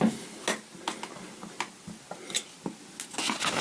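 A few light clicks and taps of a pencil and plastic protractor being handled on paper, with a louder rustle near the end as the protractor is moved away.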